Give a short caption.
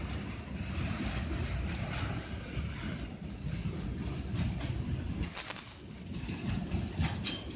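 Freight train cars rolling past: a steady rumble and clatter of steel wheels on the rails, with brief high-pitched wheel squeals now and then.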